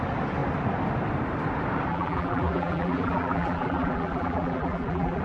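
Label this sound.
traffic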